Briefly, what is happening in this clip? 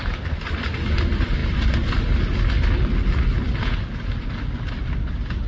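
Grass fire crackling and popping as it burns through dry grass, over a steady low rumble.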